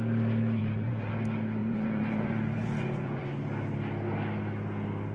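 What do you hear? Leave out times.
An Extra EA-300L aerobatic plane's six-cylinder Lycoming engine and propeller passing low overhead with a steady droning hum.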